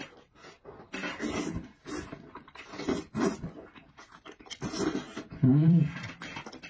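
A man eating sheep-head meat dipped in chili sauce: several loud slurps and hard breaths puffed out through pursed lips against the spice heat. A short voiced grunt comes about five and a half seconds in.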